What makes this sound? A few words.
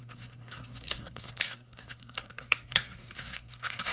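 blister pack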